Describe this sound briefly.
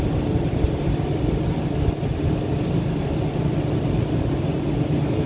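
A steady low mechanical hum with constant droning tones over a background hiss.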